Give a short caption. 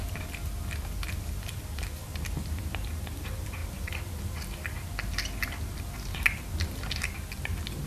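A cat chewing small pieces of raw chicken: a run of faint, irregular wet clicks and smacks.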